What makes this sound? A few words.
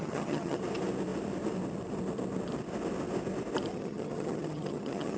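car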